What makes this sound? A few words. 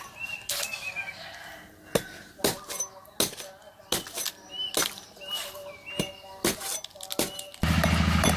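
cleaver chopping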